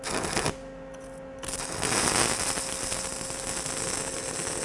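Stick-welding arc from a 6010 electrode on steel pipe: a short sputtering burst as the arc is struck about a quarter second in, then from about a second and a half in the steady, dense crackle of the arc running a root bead. The rod is held in tight and buried in the groove, favoring the bottom bevel.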